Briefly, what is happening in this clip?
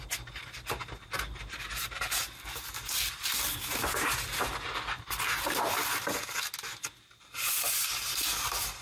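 Pages of a large hardcover illustration book being handled and turned by hand.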